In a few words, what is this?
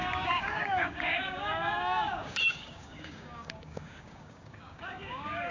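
baseball bat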